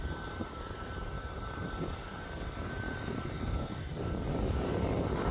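Boeing 737 MAX 8's CFM LEAP-1B turbofan engines running, a steady jet rush with high whining fan tones. The sound grows louder in the last two seconds.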